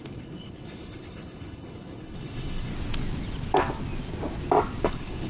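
Wood campfire crackling, with a few sharp knocks from a large metal cooking pot being handled; the loudest knock comes about three and a half seconds in and another about a second later.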